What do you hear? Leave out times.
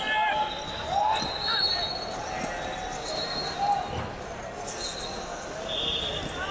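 Wrestling hall ambience: scattered shouting voices from around the hall, with short high squeaks and soft thuds from wrestling shoes on the mats.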